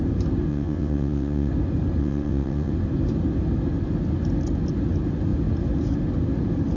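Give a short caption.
Steady low rumble of engine and airflow noise inside the cabin of an Airbus A320 flying low on approach.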